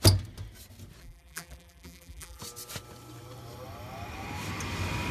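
The furnace's sheet-metal door panel pushed into place with a thump, a couple of light clicks, then the 2004 Trane gas furnace's draft inducer motor starting up, its hum and whine rising in pitch and growing steadily louder as it spins up.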